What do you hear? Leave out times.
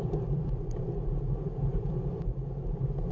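Steady wind rumble over a bike-mounted camera's microphone and road-bike tyres rolling on asphalt at about 22 mph, with a few faint clicks.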